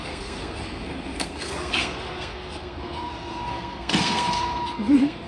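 An old leather couch being tipped over onto concrete, with a thump about three and a half seconds in, over a steady background rumble. A steady high tone sounds for about two seconds around the same time.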